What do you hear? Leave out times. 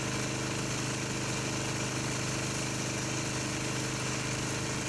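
Pressure washer motor running steadily, with the hiss of its water spray as the soap is rinsed off a car.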